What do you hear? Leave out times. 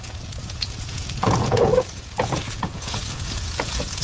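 Egg mixture sizzling in a hot nonstick frying pan while a wooden spoon taps and scrapes against the pan, pushing and folding a rolled omelette.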